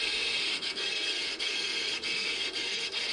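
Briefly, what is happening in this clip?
Static hiss from a DIY FM radio kit's small speaker.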